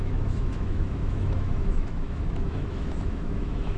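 Bus engine and road noise heard from inside the passenger cabin: a steady low hum as the coach drives along.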